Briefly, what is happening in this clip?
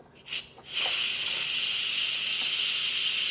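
Instant Pot pressure cooker's steam release valve turned to venting after a natural release, letting out the remaining pressure.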